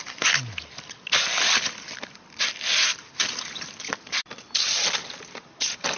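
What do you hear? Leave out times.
A large knife splitting and shaving a bamboo stalk into thin strips: a run of irregular tearing, scraping strokes as the fibres split apart, ending with one sharp crack.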